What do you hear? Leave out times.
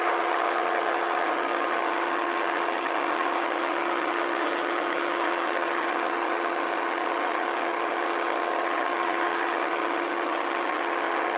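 Paramotor engine and propeller running steadily at climbing power, a constant drone with no change in pitch.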